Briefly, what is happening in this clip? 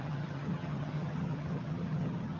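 Wind buffeting the microphone: a loud, irregular low rumble.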